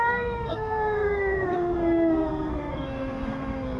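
A feral cat's long, drawn-out yowl that rises sharply at the start and then slowly sinks in pitch: a territorial warning at a rival cat.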